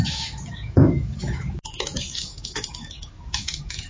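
Two dull knocks on a table about a second apart as a smartphone is handled and set down, then faint light clicks and rustles of a tempered-glass screen protector and its plastic film being handled.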